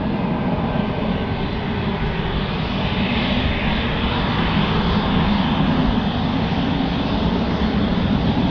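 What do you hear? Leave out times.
Twin jet engines of an Embraer E190 airliner rolling out on a wet runway just after landing, with a steady roar and rumble. The hiss grows brighter later on as the aircraft comes closer.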